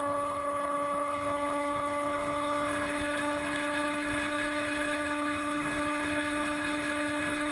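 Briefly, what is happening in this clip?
The electric pusher motor and propeller of a HobbyKing Bixler RC glider, heard from a camera mounted on the plane: a steady, high whine with wind noise underneath.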